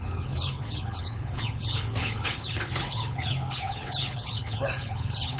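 A field recording of many short chirping calls, played through a Bastl Thyme effects unit over a steady low hum.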